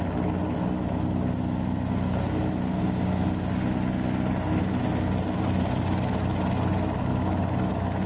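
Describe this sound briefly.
The twin radial engines of a B-25 Mitchell bomber running at low power as it taxis: a steady, deep propeller drone whose tones drift slightly in pitch.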